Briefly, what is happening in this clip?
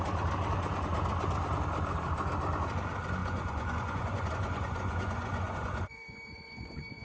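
Yamaha 60 hp two-stroke three-cylinder outboard running steadily with its top cowling off.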